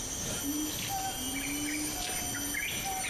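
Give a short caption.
Tropical rainforest ambience.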